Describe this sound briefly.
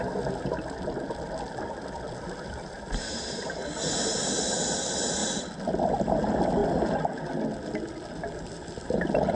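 A scuba diver breathing through a regulator underwater.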